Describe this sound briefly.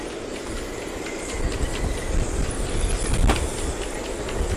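Storm-force wind gusting across the marina, rumbling heavily on the microphone.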